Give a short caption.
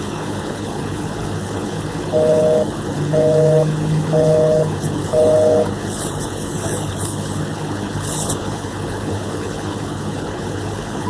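Telephone busy tone heard through a smartphone's speakerphone.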